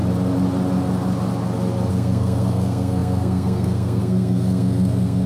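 Cub Cadet riding mower's Kohler KT725 V-twin engine running steadily.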